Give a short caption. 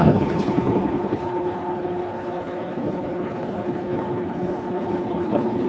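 Japan's 415 series AC/DC electric multiple unit accelerating away from a station stop, heard from inside the carriage. The traction-motor hum rises steadily in pitch as speed builds, under train running noise that grows louder throughout.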